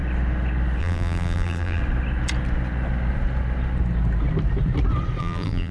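Steady low hum of a bass boat's bow-mounted electric trolling motor, with a few sharp clicks and a louder knock near the end.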